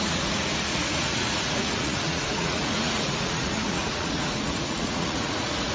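Industrial wood door sanding machine running, its motors and rotating abrasive brush and sanding rollers giving a steady rushing noise with a thin high whine on top.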